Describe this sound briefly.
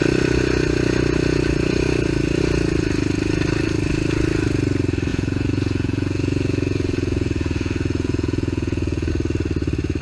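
ATV engine running as the quad rides along a muddy trail.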